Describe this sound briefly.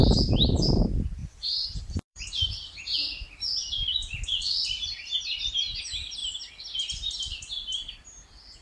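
Many small songbirds singing at once, a dense overlapping chorus of high chirps and short phrases.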